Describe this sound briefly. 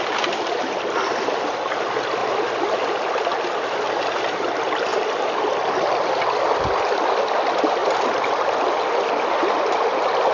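Creek water rushing steadily through a sluice box and over its riffles.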